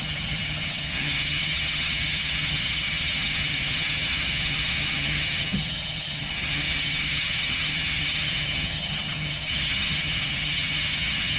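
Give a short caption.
Steady wind rushing over a skydiver's head-mounted camera under an open parachute canopy.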